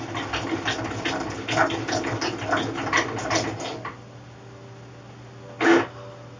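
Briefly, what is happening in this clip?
Cricut Maker 3 cutting machine running a test cut on Smart Vinyl: the carriage motors whir and click rapidly as the blade moves back and forth.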